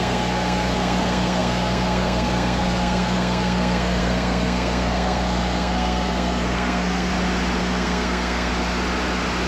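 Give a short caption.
Lincoln Ranger 8 welder/generator's Onan Performer 16 twin-cylinder gasoline engine running loud and steady.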